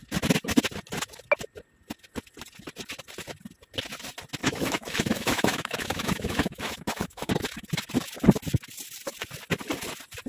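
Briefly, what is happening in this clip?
Unpacking a flat-packed bed.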